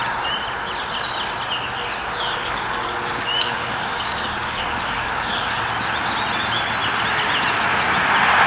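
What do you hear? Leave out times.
Outdoor ambience: small birds chirping repeatedly over a steady background hiss.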